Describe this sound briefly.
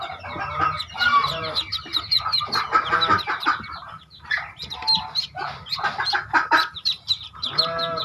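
Newly hatched Muscovy ducklings peeping, mixed with clucking calls from adult fowl, while the ducklings are picked up out of the nest box. Many short calls overlap throughout.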